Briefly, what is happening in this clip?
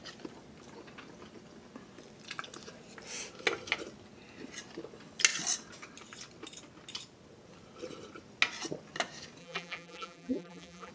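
Metal cutlery clinking and scraping against a dish during a meal, a run of irregular sharp clicks with brief pauses.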